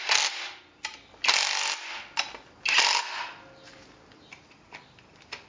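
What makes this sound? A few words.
impact wrench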